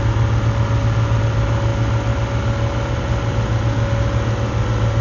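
A motor yacht's twin diesel engines running steadily at an 8-knot cruise: a constant low drone with a steady higher hum above it.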